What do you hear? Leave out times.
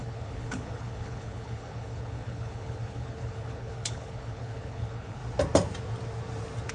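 Steady low hum of shop background noise.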